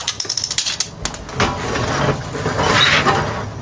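Wrench ratcheting on the Honda Grom's rear shock mounting bolt: a rapid run of sharp metal clicks for just under a second, then quieter scraping and handling of the tool against the frame.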